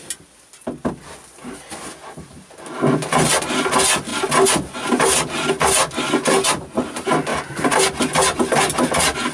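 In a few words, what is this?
hand plane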